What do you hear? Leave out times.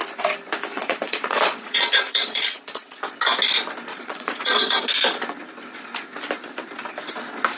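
Steel box-section offcuts and red toggle clamps clanking and clicking against a steel tractor wheel rim as they are clamped onto the wheel centre, in quick irregular metallic knocks.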